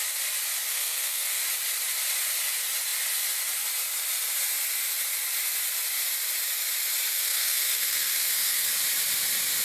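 Zuvi Halo hair dryer running steadily: an even, high airy hiss of blown air with a faint steady whine in it. A low rumble joins in about the last four seconds as the air stream turns toward the microphone.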